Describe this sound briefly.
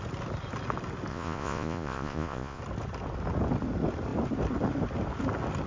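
Wind buffeting the microphone.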